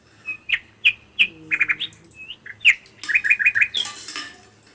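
A small bird chirping: a string of short, high notes, some given singly and some in quick runs of three to five.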